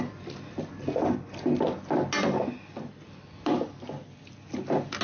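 Spatula scraping and knocking against the pot as chunks of beef coated in haleem spice mix are stirred and browned, in irregular strokes with one sharp knock a little past the middle.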